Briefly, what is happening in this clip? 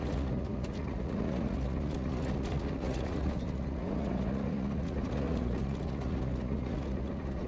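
Off-road rally car engine heard on board at speed over rough tracks, its revs rising and falling and stepping through the gears. Frequent knocks and rattles from the rough ground run underneath.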